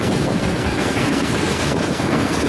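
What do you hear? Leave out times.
Freight train of covered hopper cars rolling past at speed: steel wheels running on the rails, steady throughout, with some clicking.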